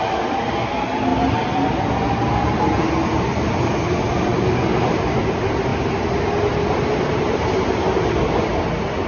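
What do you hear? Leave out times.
Osaka Metro 21 series subway train pulling out of an underground station. The traction motors' whine rises in pitch as it accelerates over heavy running noise from the wheels on the rails.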